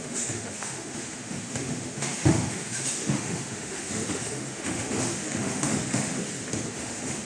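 Kickboxing sparring on a padded mat: gloved punches and kicks landing with soft thuds and feet shuffling, with one sharper, louder thud about two seconds in.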